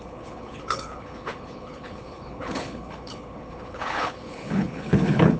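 Handling noises: a few light clicks and knocks, then rustling and scraping from about three and a half seconds in as a plastic jar of boat-bottom coating is gripped and lifted off a metal hull. A faint steady hum runs underneath.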